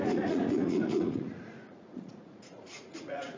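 A man laughing for about a second in quick pulses, then quieter short sounds and a brief murmured voice near the end.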